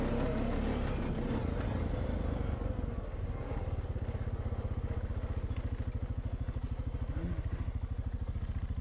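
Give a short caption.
Four-wheeler (ATV) engine running steadily as it rides.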